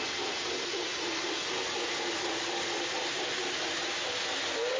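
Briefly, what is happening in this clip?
O-gauge model trains running on three-rail track, with a steady hiss of wheels and rolling stock.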